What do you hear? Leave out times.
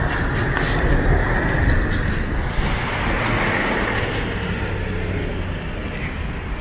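Steady road traffic noise from vehicles on a city street, with a deep low rumble and no distinct events standing out.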